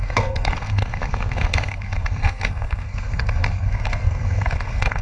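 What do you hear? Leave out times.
Gravel bike rolling over a rough dirt and stone trail: a steady low rumble with frequent sharp clicks and knocks from the tyres and bike jolting over loose rocks.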